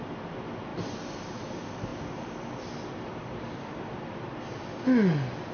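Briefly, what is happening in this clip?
Train running, with the automatic glass sliding door between compartments working.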